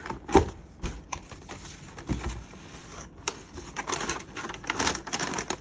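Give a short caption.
Shopping packaging being handled and opened.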